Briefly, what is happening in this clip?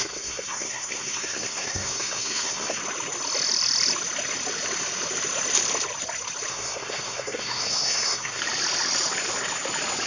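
Forest ambience: insects calling over and over in short high bursts, with a few longer steady shrill tones, over the steady hiss of flowing water. Scattered rustles and clicks come from dry plant strips being handled.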